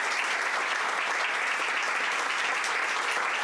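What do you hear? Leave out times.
Audience applauding.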